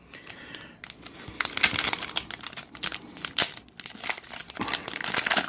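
Foil Yu-Gi-Oh! booster pack wrapper crinkling as it is handled and torn open, a dense run of quick crackling rustles starting about a second in.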